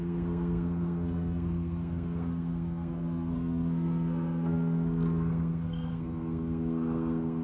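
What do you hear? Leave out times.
A steady machine hum holding one pitch throughout, over a low rumble, with a couple of faint short high chirps.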